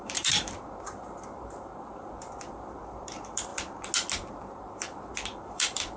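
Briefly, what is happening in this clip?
Sharp plastic-and-metal clicks of an Ulanzi SK-04 aluminium tripod's legs being handled and set into their angle-lock positions.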